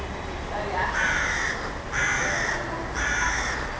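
A bird calling three times, each call about half a second long and about a second apart.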